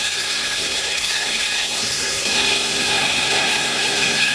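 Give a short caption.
Mafell router with a spiral upcut bit cutting a pine 2x2 across the grain while a drill spins the workpiece: a faint, steady machine whine with several tones over a hiss. It gets a little louder.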